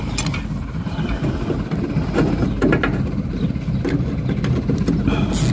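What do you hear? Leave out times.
Metal parts of a John Deere 346 baler's knotter clicking and clanking as they are worked into place by hand, over a steady low hum.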